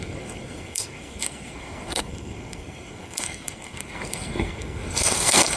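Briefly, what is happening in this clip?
Objects being handled: irregular clinks, knocks and crinkling or rustling noises.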